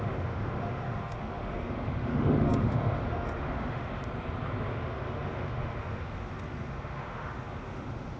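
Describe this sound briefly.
Boeing 737 airliner's jet engines heard from a distance as it moves along the runway.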